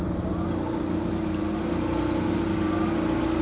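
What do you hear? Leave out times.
Heavy diesel engines of a Komatsu hydraulic excavator and dump trucks running, the engine pitch rising and falling several times as the machines work and a truck drives off.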